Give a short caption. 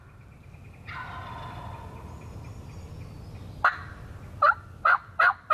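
Wild turkey gobbler calling: about a dozen short bursts of sharp, rapidly repeated rattling notes, spread irregularly over the whole stretch.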